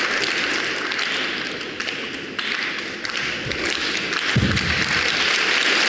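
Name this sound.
crowd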